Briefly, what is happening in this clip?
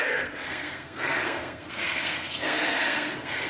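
A woman breathing hard from exertion during a bodyweight workout.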